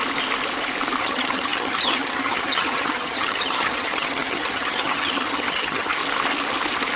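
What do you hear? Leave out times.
Steady trickling and flowing water of a stream.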